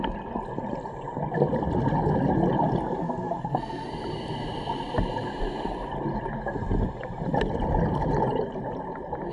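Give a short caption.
Scuba breathing heard underwater.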